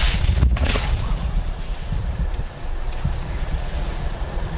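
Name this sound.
crossbow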